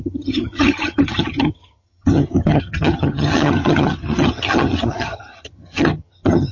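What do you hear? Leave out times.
A bait bucket being rinsed out in lake water: water sloshing, splashing and pouring in irregular bouts, with a couple of short pauses.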